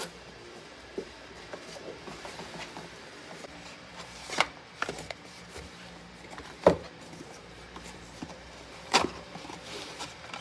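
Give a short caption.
Cardboard packaging being handled: box flaps rustling and scraping as small product boxes are lifted out.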